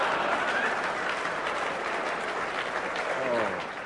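Audience applauding. The applause dies away near the end, with a voice briefly heard over it.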